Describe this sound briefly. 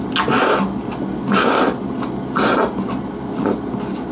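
Close-miked eating sounds: chewing and small mouth clicks and smacks of a man eating rice with chopsticks.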